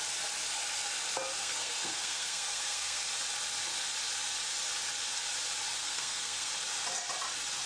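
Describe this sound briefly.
Chopped vegetables sizzling steadily in hot mustard oil in an aluminium pressure cooker, frying just after being added.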